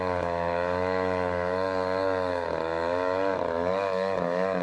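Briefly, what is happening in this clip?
Engine and propeller of an Extreme Flight 85-inch Extra 300 EXP radio-controlled aerobatic model airplane, the throttle constantly rising and falling as it holds nose-up hovers.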